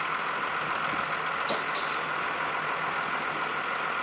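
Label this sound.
motor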